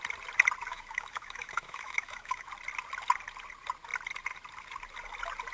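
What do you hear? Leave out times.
Water splashing and dripping as a kayak is paddled with a double-bladed paddle: a steady crackle of drips and small splashes from the blades and the hull, with sharper little splashes scattered throughout.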